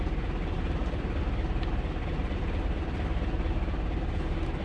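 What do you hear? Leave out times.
Outrigger fishing boat's engine running steadily: an even, unbroken drone strongest in the low end, with a few steady hums above it.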